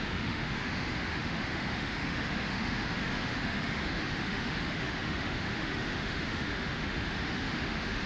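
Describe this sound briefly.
Steady rushing of white water from a fast mountain river, an even noise with no breaks.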